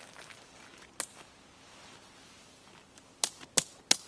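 Tent-body clips snapping onto the tent pole: a single click about a second in, then two sharper snaps close together near the end.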